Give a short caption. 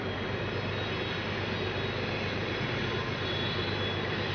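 Long Canadian Pacific freight train passing, with the steady drone of diesel locomotives and the heavy running of steel wheels on rail, and thin steady high squealing tones over it, likely wheel flanges on the curve. The sound holds steady throughout.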